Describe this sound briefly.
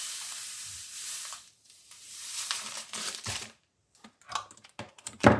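Poppy seeds poured into an electric coffee grinder's bowl.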